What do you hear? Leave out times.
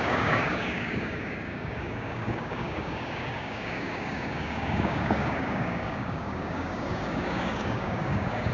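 Street traffic.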